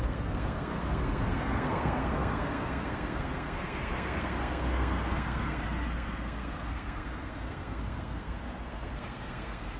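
A car driving past on the road, its noise swelling and then fading, over a steady low rumble of wind on the microphone.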